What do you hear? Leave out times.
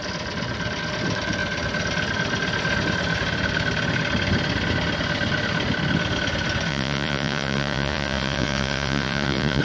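Fishing boat's engine running steadily at idle.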